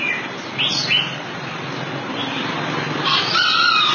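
Rooster calling: a loud, short squawk near the end, after a few brief high chirps about a second in.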